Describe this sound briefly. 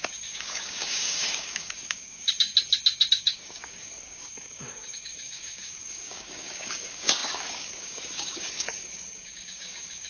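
Night swamp ambience.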